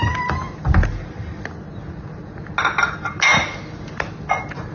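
A kitten meows once. A few seconds later a plate of cat food is set down on a tiled floor with a cluster of clinks, followed by a few lighter clicks.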